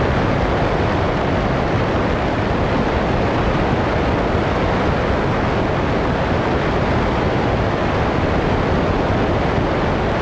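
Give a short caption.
Steady rush of wind over a camera mounted on the wing of a Sonex light aircraft in flight.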